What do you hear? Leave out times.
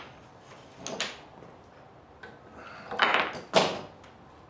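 Steel F-style bar clamps being loosened and pulled off a glued-up wooden chessboard: clacks and scrapes of the clamp jaws sliding on their bars, in three short bunches.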